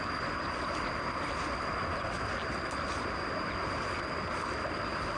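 Steady rice-field ambience: insects calling, with one continuous high-pitched tone over an even hiss.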